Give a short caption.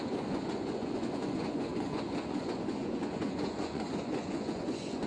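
MBTA Red Line subway train passing close by on a bridge, its wheels clattering over the rail joints.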